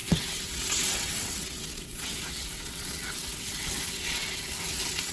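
Tomato paste, onion and curry powder sizzling in a nonstick frying pan on low heat, stirred and pushed around with a wooden spatula.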